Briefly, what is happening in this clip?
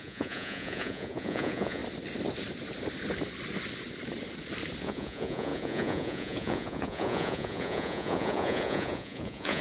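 Skis sliding over groomed snow while skiing downhill, mixed with wind rushing over the phone's microphone.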